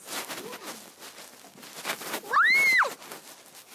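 A child's single high-pitched scream, rising and then falling, about two and a half seconds in and lasting about half a second: a scared squeal.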